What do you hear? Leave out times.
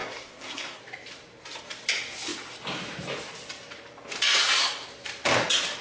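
A metal fork scraping and clinking against a metal baking sheet as cooked zucchini and onion slices are scooped off it, in repeated short strokes with a few longer scrapes.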